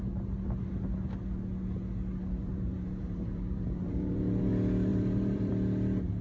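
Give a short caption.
BMW 745's V8 engine pulling at highway speed, heard from inside the cabin over tyre and road noise.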